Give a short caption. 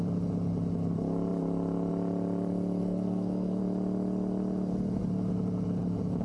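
2006 Honda VFR800 Interceptor's V4 engine running through a Two Brothers Racing exhaust, mostly at a steady pace.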